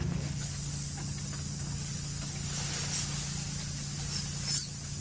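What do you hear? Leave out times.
Two short, shrill animal squeaks.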